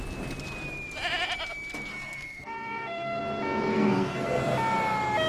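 The rumble of an explosion dies away under a high ringing tone that slowly falls in pitch. About two seconds in, two-tone emergency sirens of an ambulance and police motorcycles start, each switching back and forth between two pitches, with motorcycle engines passing underneath near the end.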